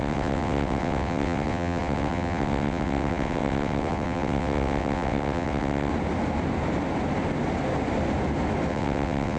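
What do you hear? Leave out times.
Wave-piercing catamaran fast ferry's diesel engines and waterjets running at speed: a loud, steady rumble with a thin constant hum through it, mixed with the rush of the churning wake.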